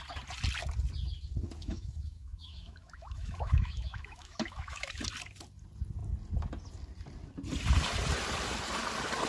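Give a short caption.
Water sloshing and splashing in a plastic basin as raw wool is washed by hand.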